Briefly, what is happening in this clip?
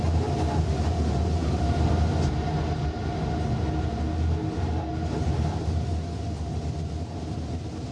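Electric train running, heard from the driver's cab.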